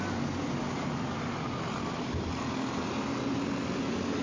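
Several small microstock race-car engines running at low speed on a dirt oval, a steady drone made of several low pitches with no revving.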